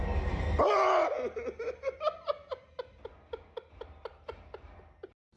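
A sudden loud burst of noise with a startled cry about half a second in, then a long run of laughter in short even bursts of about four a second that gradually fades.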